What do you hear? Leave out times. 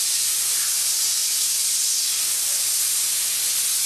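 CNC plasma torch cutting steel plate: the arc and its gas jet give a loud, steady hiss, with a steady low hum underneath.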